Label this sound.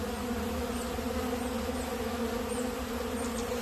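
honeybee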